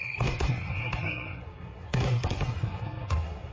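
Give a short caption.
Fireworks.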